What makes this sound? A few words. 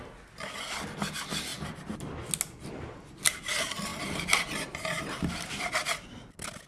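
scraper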